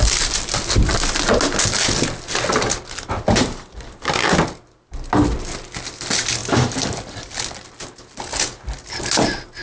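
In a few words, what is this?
plastic wrapper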